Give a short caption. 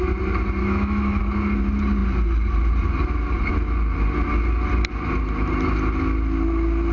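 Street stock race car's engine heard from inside its stripped cabin, running hard on a dirt track, its pitch rising and falling several times as the driver accelerates and lifts off. Scattered sharp ticks and rattles sound over a heavy low rumble.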